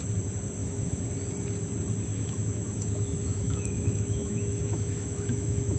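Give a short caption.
Steady high-pitched insect drone from the surrounding mangroves, over a low steady hum.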